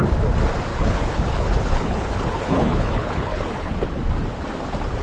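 Wind buffeting an on-board microphone over the rush of water along the hull of a Farr 280 racing sailboat sailing under spinnaker at about five knots, as a steady noise with no engine.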